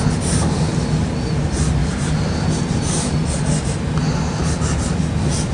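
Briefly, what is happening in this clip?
Pencil sketching on paper taped to a light table: faint, quick scratching strokes, many in a row with short pauses between.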